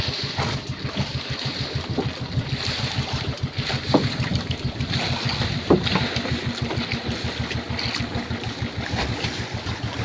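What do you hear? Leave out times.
Engine of an outrigger fishing boat idling with a fast, even low thudding, under wind and lapping water. A few sharp knocks stand out as the net rope is hauled over the side.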